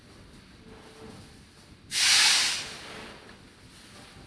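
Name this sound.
sound installation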